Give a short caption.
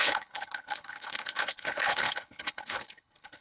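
Foil wrapper of a Pokémon booster pack crinkling and being torn open by hand, in two long spells of crackly tearing.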